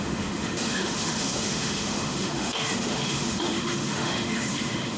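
Bok choy sizzling in a hot wok as it is stirred and tossed with a metal wok ladle. The ladle knocks sharply against the wok a few times, the loudest strike a little over halfway through.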